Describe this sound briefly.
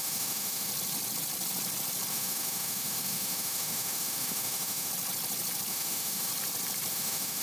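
Steady loud hiss of steam from a homemade model steam engine and its propane-tank boiler, with the engine running on steam.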